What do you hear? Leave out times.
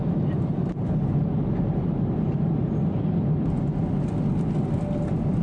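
Steady jet-airliner cabin noise: engine and airflow heard from inside the passenger cabin.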